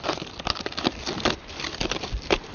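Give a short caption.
Plastic wrapping crinkling and tearing as it is cut and pulled off the rower parts, in a dense run of irregular crackles.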